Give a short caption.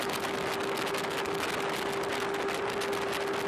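Mercury V6 outboard motor running steadily at speed, pulling a water skier, its engine note holding one even pitch throughout. A rush of wind and spray runs beneath it.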